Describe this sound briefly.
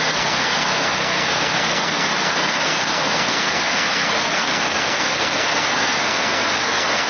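Muddy floodwater rushing in a fast torrent, a steady, even rushing noise.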